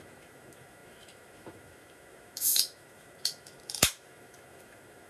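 Aluminium Mountain Dew can being opened: a single sharp crack of the pull tab a little over three and a half seconds in, the loudest sound. Before it come a short burst of rustling noise and a light click.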